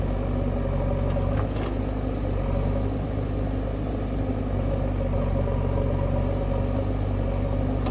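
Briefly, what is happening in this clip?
Diesel engine of a JCB 3DX backhoe loader running steadily at an even speed while the machine works.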